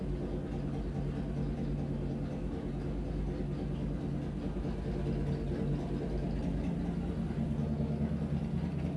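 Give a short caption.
Chevrolet 327 small-block V8 idling steadily on an engine dyno, warmed up.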